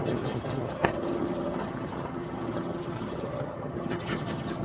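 Scratch-off card being scratched off by hand on a glass tabletop: a steady rasping made of many quick short strokes, with one sharp click about a second in.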